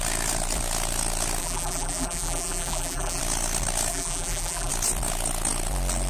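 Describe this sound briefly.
Six 15-inch SSA Evil car-audio subwoofers playing a bass track at extreme volume inside the truck cab, so loud that the recording is a constant distorted rumble.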